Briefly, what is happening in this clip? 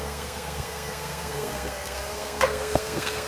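CAT M322D wheeled excavator's diesel engine running with a steady whine while the boom and bucket move and the upper structure swings.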